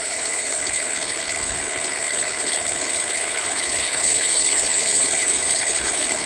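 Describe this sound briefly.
Hammer drill running steadily without a break as its masonry bit bores a hole down into a concrete slab.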